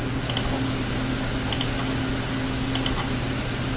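Computer mouse button clicking faintly three times, about once every 1.2 seconds, each a quick press-and-release double tick, as edges are selected one by one, over a steady low electrical hum.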